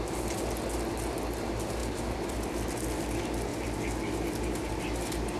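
A steady low mechanical hum with a fast, even throb underneath, with scattered faint light clicks and scuffs over it.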